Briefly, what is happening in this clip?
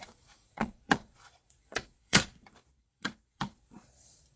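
Plastic electrical box being worked into a cut hole in wood siding by hand: rustling and scraping.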